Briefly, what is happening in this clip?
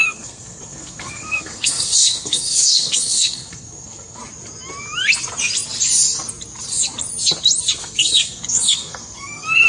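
Baby macaque screaming and crying over and over: runs of short, arched, chirp-like cries alternate with harsher, noisier screams. These are an infant's distress calls for its mother.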